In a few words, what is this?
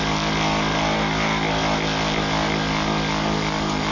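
massage gun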